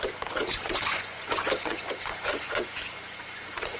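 Dinghy being rowed: a quick string of oar splashes and knocks, thinning out and quieter after about three seconds.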